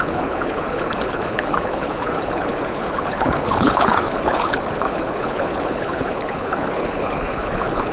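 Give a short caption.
Shallow stream running steadily over stones.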